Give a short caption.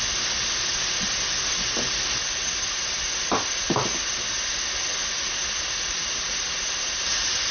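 A steady, loud hiss that holds unchanged throughout.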